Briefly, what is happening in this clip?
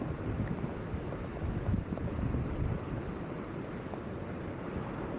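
Storm wind buffeting the microphone over the steady rushing of heavy surf breaking on a shingle beach, with a few louder surges as waves overtop the bank.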